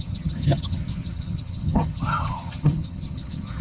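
Steady, high-pitched chorus of insects in the grass and scrub, with a couple of faint short knocks.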